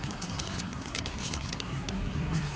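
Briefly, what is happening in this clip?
Vehicle engine idling, a steady low hum.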